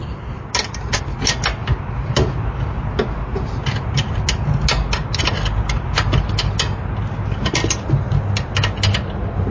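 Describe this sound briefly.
Small ratchet wrench clicking, with light metal clinks, in irregular bursts as it backs out the square-drive oil drain plug of a Briggs & Stratton EX1900 mower engine. A low steady rumble runs underneath.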